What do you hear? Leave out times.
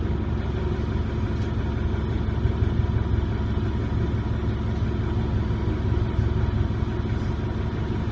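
Detroit Diesel Series 50 diesel engine of a New Flyer D40LF bus idling steadily, a constant low drone heard from inside the passenger cabin.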